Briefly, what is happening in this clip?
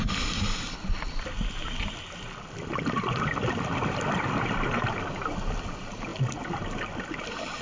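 Scuba diver breathing through a regulator underwater, four breaths in all.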